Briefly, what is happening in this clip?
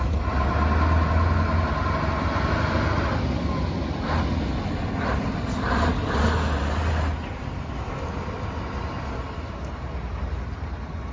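Heavy lorry diesel engines running as tractor units, among them a Scania T-cab and a Renault T, pull slowly past one after another.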